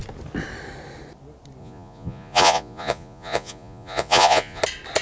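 Arcturus AK12 airsoft electric gun firing sharp single shots with a mechanical crack. The two loudest come about two and a half seconds in and again about four and a half seconds in, with a few fainter cracks around them.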